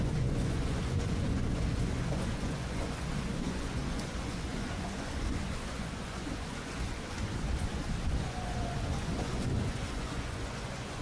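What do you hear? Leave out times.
Steady heavy rain with thunder rumbling low and long.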